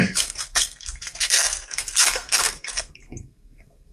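Foil wrapper of a trading card pack crinkling and tearing as it is ripped open by hand, in a quick run of crackles over the first three seconds, then fading to faint handling.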